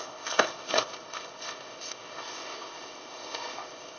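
A few light metallic clicks and knocks, two sharper ones close together about half a second and a second in, as a starter motor is worked back into the transmission bell housing; after that only a low background hiss.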